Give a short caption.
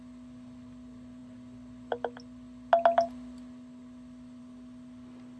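A faint, steady electrical hum holds one low pitch throughout.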